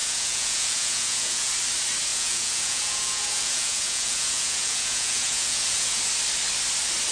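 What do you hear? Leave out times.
Spray gun misting disinfectant with a steady high hiss.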